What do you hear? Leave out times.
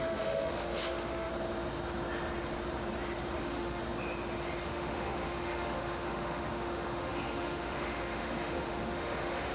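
Steady hum inside the cabin of a Senboku 7020 series electric train standing at a station waiting to depart, with no traction motor sound.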